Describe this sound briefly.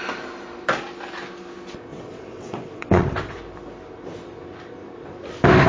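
Toilet cubicle door banging shut, the loudest sound, coming after a few lighter knocks and handling noises, over a faint steady hum.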